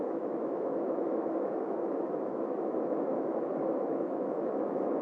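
Steady rush of a liquid-fuelled rocket engine firing, the Navaho's XLR-43-NA-1 booster burning alcohol and liquid oxygen, heard through an old film soundtrack. It cuts off suddenly at the very end.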